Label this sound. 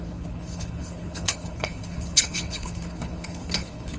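handling parts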